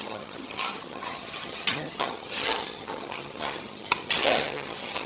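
A metal spoon scooping and stirring in an earthenware bowl of hot soup, with scattered soft knocks and scrapes.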